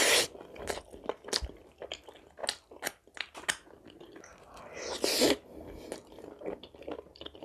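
A person eating close to the microphone: two loud crunching bites, one at the start and one about four and a half seconds in, with chewing and mouth clicks between them.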